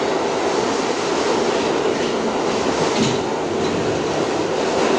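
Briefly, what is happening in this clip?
R62 subway car running at speed through a tunnel, heard from inside the car.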